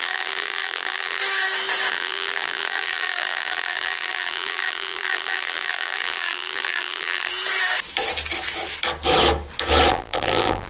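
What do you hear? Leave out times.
A handheld Dremel-type rotary tool running at a steady high pitch while its small bit grinds rust out of the eye of a forged steel hammer head.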